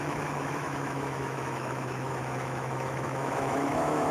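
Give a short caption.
Car engine heard from inside the cabin at track speed, the revs climbing and falling again and again as it is driven hard through gear changes, braking and corners, over steady road and wind noise.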